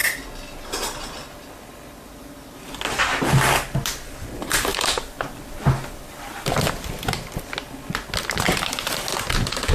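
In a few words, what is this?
plastic packaging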